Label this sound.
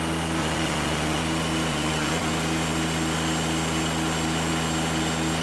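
tractor engine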